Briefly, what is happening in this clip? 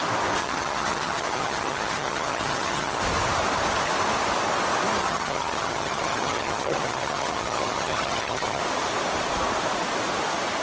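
Shallow river water rushing and gurgling over rocky riffles, heard close to the surface from a drifting raft.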